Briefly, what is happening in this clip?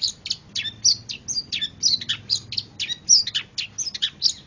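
Long-tailed shrike (pentet/cendet) singing a fast, continuous run of sharp, varied high notes broken by short buzzy rattles.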